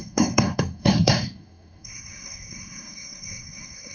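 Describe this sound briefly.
About six quick, sharp metallic taps against a stainless steel bowl.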